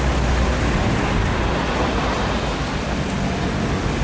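Motorcycle engines running steadily: a low, even drone under a dense hiss of noise.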